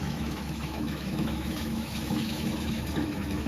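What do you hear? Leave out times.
Wall tap running steadily into a half-filled plastic bucket, with a few brief clicks and splashes.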